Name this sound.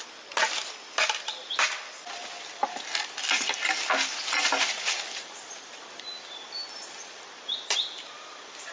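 chopping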